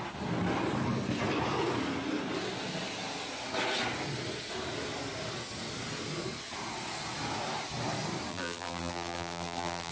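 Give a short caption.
Carpet-cleaning extraction wand spraying and sucking water and air from the carpet during hot-water extraction, a steady loud rushing hiss as the wand is pulled in strokes, with a couple of brief louder rushes.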